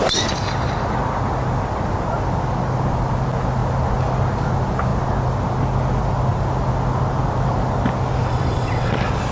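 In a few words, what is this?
golf shot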